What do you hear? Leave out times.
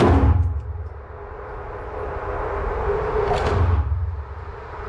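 Handgun shots on an indoor range.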